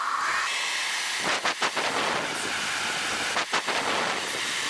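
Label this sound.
hair dryer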